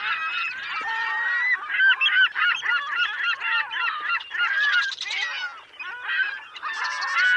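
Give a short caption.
A crowd of many high-pitched, squeaky voices cheering and chattering all at once, overlapping calls with no clear words.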